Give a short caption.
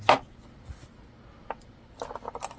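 Scattered light clicks and taps of beads and bead strands being set out on a work table.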